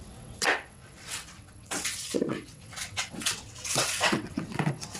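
Kitchen knife cutting through peeled cassava root and knocking on a wooden chopping board: a few sharp knocks, the loudest near the end. A couple of short animal calls sound in the background.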